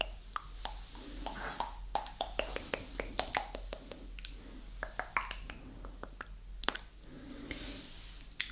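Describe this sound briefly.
ASMR mouth sounds made right at a binaural microphone: wet lip smacks and tongue clicks in a quick, irregular string.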